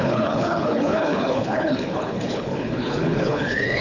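Several people calling and talking across an open football pitch, voices overlapping, with a long drawn-out shout that rises and falls near the end.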